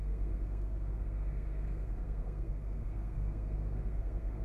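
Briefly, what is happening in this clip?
Cabin sound of a 2016 VW Golf GTI Performance cruising steadily: a low, even drone from its 2.0-litre turbocharged four-cylinder mixed with tyre and road noise.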